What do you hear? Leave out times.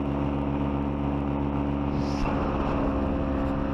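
Paramotor engine and propeller running steadily in flight, holding one constant pitch throughout.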